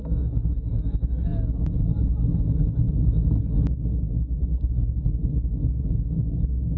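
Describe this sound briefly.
Wind rumbling on the microphone of a bike-mounted camera as a road bike rolls along, with faint voices underneath.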